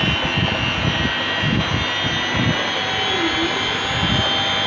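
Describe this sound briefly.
Handheld rotary tool serving as the spindle of a DIY CNC router, running at high speed with a steady whine as its bit cuts into MDF. Irregular low knocks and brief shifting tones come from the machine as it works.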